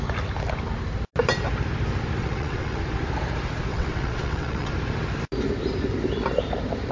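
A single sharp metallic clang about a second in, as a metal lid meets the cooking pot, over a steady low rumble; a few light knocks near the end.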